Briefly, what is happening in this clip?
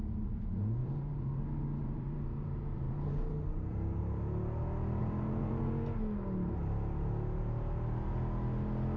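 A 1999 Dodge Viper RT/10's 8.0-litre V10 with cat delete and aftermarket cat-back exhaust starts with a loud bark and idles.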